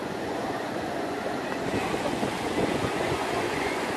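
Ocean surf breaking and washing up the sand in a steady rush, growing a little louder about halfway through.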